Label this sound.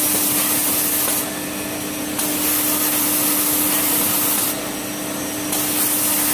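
log saw machine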